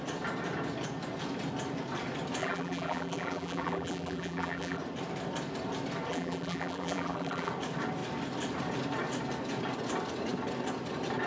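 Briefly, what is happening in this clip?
Stone-grinding grist mill machinery running under power from a hydraulic motor: millstones, gears and shafts turning with a steady, loud clatter of many fast ticks.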